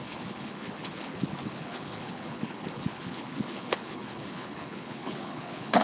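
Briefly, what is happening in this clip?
Thin crepes sizzling on a hot flat-top griddle.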